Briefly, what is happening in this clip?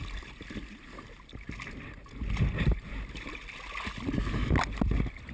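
Water lapping and sloshing against the side of an inflatable boat while parachute rigging and harness are hauled aboard.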